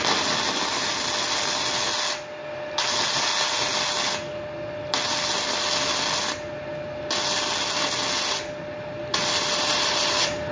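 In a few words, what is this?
welding arc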